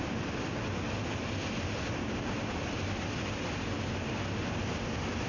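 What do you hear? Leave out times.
Subway train in motion heard from inside the car: a steady rumble of wheels on the rails, with a low hum and faint clickety-clack.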